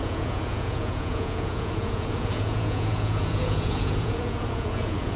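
Toyota forklift's engine running as it drives forward carrying a stack of wood slabs. The engine gets louder and higher for a couple of seconds around the middle, then drops back.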